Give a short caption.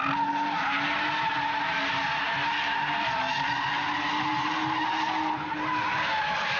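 Drift car sliding with its engine held at high revs, the pitch dipping and climbing back a few times, over continuous tyre screech.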